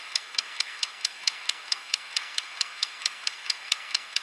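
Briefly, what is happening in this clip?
Mechanical wind-up kitchen timer ticking.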